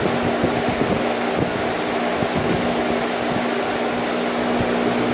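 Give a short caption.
Metal fan running steadily: a continuous rush of air with a steady low hum, the airflow swelling unevenly now and then.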